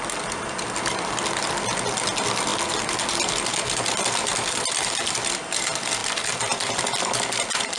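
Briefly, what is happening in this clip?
Wire balloon whisk beating egg into a melted white chocolate batter in a glass bowl: a fast run of light clicks and scrapes of the wires against the glass.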